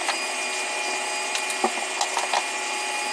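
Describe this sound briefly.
3.5-inch hard drive running after power-up with a newly fitted read/write head: a faint, steady whine with scattered light clicks.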